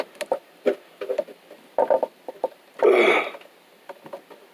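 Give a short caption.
Scattered clicks, taps and rustles of hands working electrical wires and twisting a plastic wire nut onto a splice, with two longer rustles along the way.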